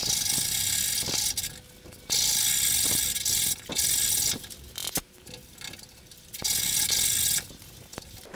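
The rough side of a woodworking rasp scraping along the back of a wooden guitar neck, cutting facets into the carve. It goes in about five hissy strokes of roughly a second each with short pauses between, and there is one sharp knock a little after five seconds in.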